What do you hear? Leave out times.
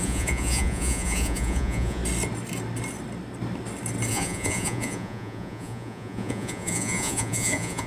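Foil butter wrapper crinkling, with small scattered clicks and taps as pieces of butter are broken off and dropped onto rice in a steel pot.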